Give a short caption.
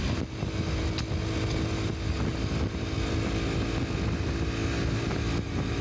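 Vehicle engine running steadily under wind and road noise while driving fast.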